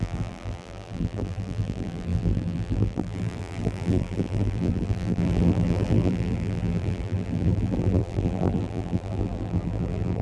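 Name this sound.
wind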